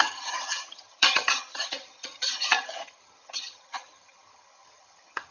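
A metal spoon stirring and scraping around a stainless steel pot of thick tomato and onion mixture. There is a quick run of scrapes and clinks for about three seconds, then a few single taps against the pot.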